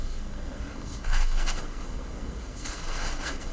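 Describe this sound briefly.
Watercolour brush rubbing over cold-pressed cotton paper in a few soft strokes.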